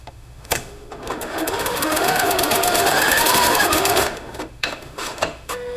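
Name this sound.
sewing machine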